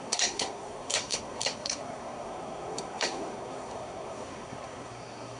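Sharp clicks and taps from handling inside an open desktop computer case, near its metal drive cage, where a screwdriver is being worked. There are about seven, spread unevenly over the first three and a half seconds.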